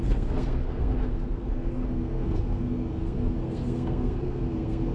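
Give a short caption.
Volvo 235EL excavator's diesel engine and hydraulics running under load, heard from inside the cab, with a steady whine that wavers in pitch as the boom and bucket are worked. A few sharp knocks of rock come through now and then.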